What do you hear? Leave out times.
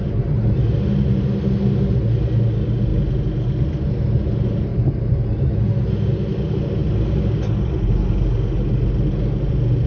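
Inside a 2009 Nova Bus city bus under way: the engine's steady low drone mixed with road rumble.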